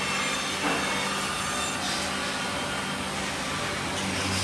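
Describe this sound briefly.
Woodmaster CNC band saw running with a steady hum as a stack of wood blanks is fed through and cut.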